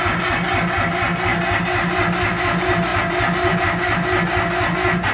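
Bolens DGT-1700 diesel lawn tractor engine running steadily in even, regular firing pulses, just after a cold start.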